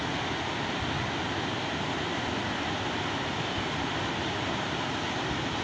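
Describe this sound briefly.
Muddy floodwater rushing in a fast torrent and churning against bridge piers: a steady, unbroken rush of water.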